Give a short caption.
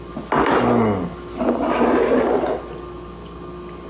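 Sharp vocal sound after a sip of neat bourbon, falling in pitch.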